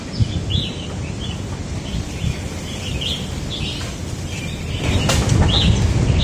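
A flock of red-whiskered bulbuls calling from the trees: many short chirpy calls in quick succession, several birds overlapping. A low rumble builds in the last couple of seconds, with a single click near the end.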